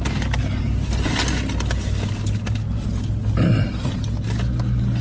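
Foil sandwich wrapper crinkling and rustling as a chicken sandwich is unwrapped by hand, over a steady low hum in the car. A brief low vocal hum comes a little after halfway.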